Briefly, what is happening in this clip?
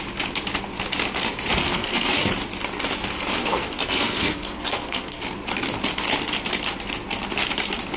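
Brown paper mailer bag crinkling and tearing as it is opened by hand.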